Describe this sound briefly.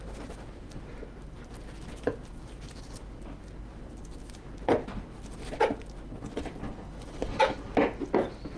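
Boning knife trimming fat off a top sirloin butt on a cutting board: irregular knife taps and clicks against the board.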